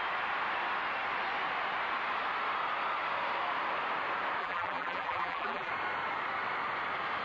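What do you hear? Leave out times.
A large arena crowd applauding and cheering, a steady dense wash of clapping that holds at the same level throughout.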